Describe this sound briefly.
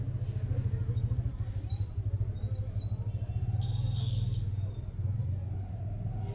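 Busy market-lane street ambience: a motor vehicle engine running steadily close by, under people's voices talking in the background.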